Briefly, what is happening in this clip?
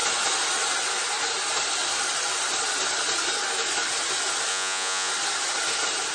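Horizontal band sawmill driven by a 4 HP electric motor, running steadily as its band blade cuts through teak timber.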